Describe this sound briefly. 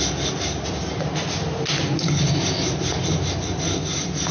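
Wooden rolling pin rolling out paratha dough on a floured countertop, giving a soft rubbing, scraping sound. There are two sharp knocks.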